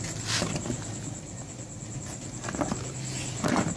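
Handling noises as a motorcycle carburetor is moved about on a table: light scrapes and small clicks, then a single sharp knock near the end.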